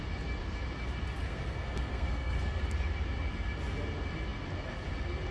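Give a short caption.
Steady low rumble and hum, the background noise of a large warehouse, with faint distant voices now and then.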